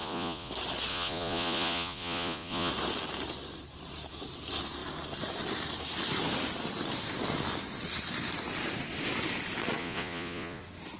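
Rustling and crinkling of a Marmot CWM down sleeping bag's shell fabric as it is compressed and stuffed by hand, along with the swish of a down jacket, in short irregular swishes.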